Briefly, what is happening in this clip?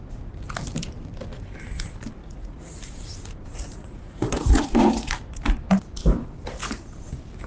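Cardboard monitor carton being opened by hand: scattered knocks and rustles of the flaps and taped tabs.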